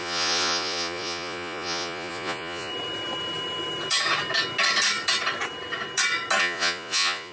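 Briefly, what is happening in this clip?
TIG welding arc hissing steadily, with a faint steady high tone, while the filler rod is fed by hand.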